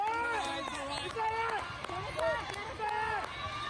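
Several high-pitched young girls' voices calling and shouting over one another, no single clear voice.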